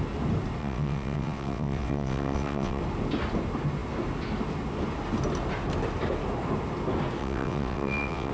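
Passenger train running along the track: a steady low rumble with wheels clacking over rail joints, the clacks bunched about two seconds in and again around five to six seconds, and a brief high squeal near the end.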